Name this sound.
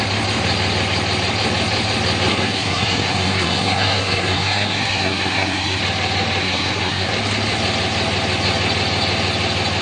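car engine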